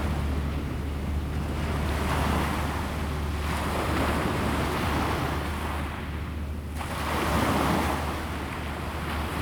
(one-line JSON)
{"title": "台1線, Fangshan Township, Pingtung County - Wave crash", "date": "2018-04-24 10:19:00", "description": "On the beach, traffic sound, Sound of the waves, Wave crash\nZoom H2N MS+ XY", "latitude": "22.24", "longitude": "120.67", "altitude": "2", "timezone": "Asia/Taipei"}